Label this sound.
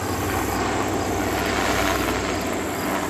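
airship engine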